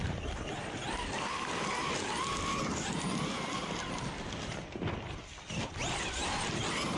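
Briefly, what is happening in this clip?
Traxxas XRT 8S electric RC truck driven hard over gravel: its brushless motor whines up and down in pitch with the throttle over a steady rush of tyres on gravel. Several sharp thumps.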